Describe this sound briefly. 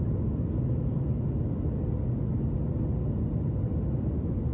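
Steady cabin noise of a jet airliner descending to land, heard from a window seat by the engine: a loud, even rumble of engine and rushing air with a faint steady hum above it.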